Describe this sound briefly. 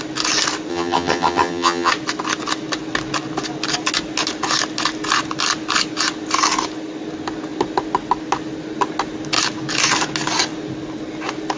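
Plastic spoons stirring thick Neruneru DIY candy paste in a plastic kit tray.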